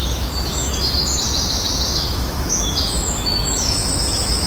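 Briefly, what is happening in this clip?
Wetland ambience with birdsong.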